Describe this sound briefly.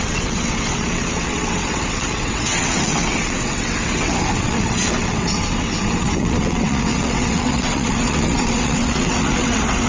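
Diesel engines of a JCB 3DX backhoe loader and a Mahindra 585 tractor running together.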